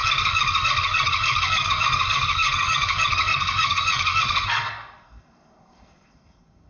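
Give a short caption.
Honda 400/4 inline-four being cranked over on its electric starter with a spark plug out and a compression gauge fitted, for a compression test.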